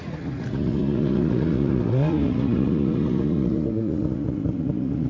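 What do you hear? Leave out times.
Polaris Pro RMK 800 mountain snowmobile's two-stroke engine revving up and dropping back again and again while the sled is ridden through deep snow.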